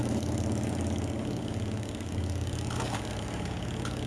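Diesel engine of a hydraulic excavator running steadily as it works on a building, getting somewhat quieter, with two sharp knocks about three and four seconds in.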